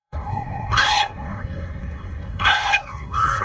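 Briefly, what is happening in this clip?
After a moment of silence, a series of about five short honking bird calls, each falling in pitch, over a steady low background noise.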